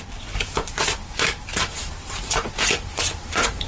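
A deck of oracle cards being shuffled by hand: a run of irregular light clicks and slaps of cards against each other.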